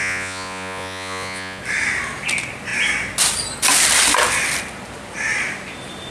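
Crows cawing, several separate calls spread through the stretch. About three to four seconds in there is a click and then a loud rustle of a plastic bag being handled, ending in a sharp snap.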